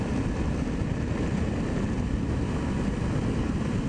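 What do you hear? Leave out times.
Wind rumble on the microphone mixed with the engine of a Can-Am Spyder RT three-wheeler (Rotax 1330 inline three-cylinder) cruising at road speed and gathering speed, a steady low rumble.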